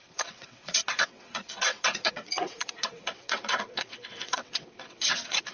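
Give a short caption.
Scattered clinks, taps and knocks of metal parts being handled: cut bolts, nuts and a stainless steel cage being taken off a sonar transponder's end cap. The handling gets busier.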